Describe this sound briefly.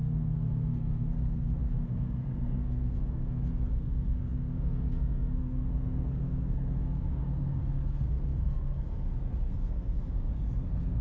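Renault Clio Symbol's engine and road noise heard from inside the cabin while driving: a steady low drone.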